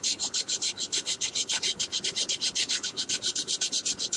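Sanding stick rubbed lightly over a plastic scale model car body in quick, faint back-and-forth strokes, about six or seven a second, smoothing the surface for paint.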